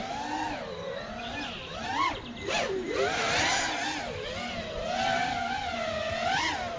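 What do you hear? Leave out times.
Brushless motors (Ethix Stout v3 with HQProp Ethix P3 props) of a 6S FPV freestyle quadcopter, heard from on board: a buzzing whine that sweeps sharply up and down in pitch with throttle changes, with rushes of wind noise. Several hard throttle punches stand out as the loudest moments.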